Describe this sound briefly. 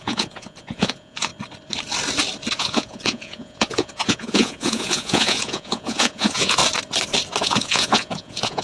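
Packing tape being ripped off a cardboard shipping box and the cardboard flaps pulled open: irregular tearing, crinkling and sharp clicks.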